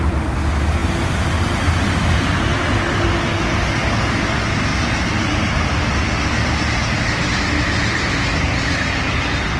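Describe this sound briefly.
Steady city road-traffic noise: a continuous low rumble and hiss of passing vehicles without distinct events.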